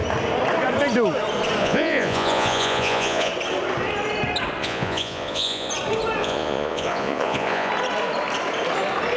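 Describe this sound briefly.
Live sound of a basketball game in a gym: a constant hubbub of crowd voices, with the ball bouncing on the hardwood floor and short squeaks scattered through.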